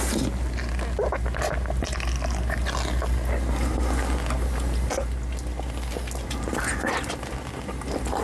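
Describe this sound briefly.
Open-mouthed chewing of a large mouthful of Xylitol chewing gum, close on a lapel microphone: irregular wet smacks and sticky clicks as the wad is worked between the teeth.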